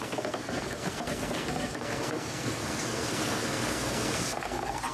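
Hand-held lever can opener cutting around the lid of a large tin can: a quick run of short metallic clicks and crunches, over a steady rushing noise that is strongest in the middle.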